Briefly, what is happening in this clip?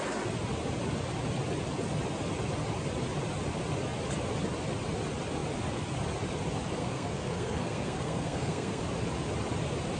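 Small rocky mountain stream rushing over little cascades: a steady hiss of running water.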